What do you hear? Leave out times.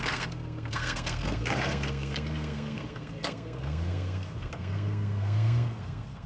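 Off-road Jeep's engine working at low speed as it crawls over a boulder, revving up in two rising pulls.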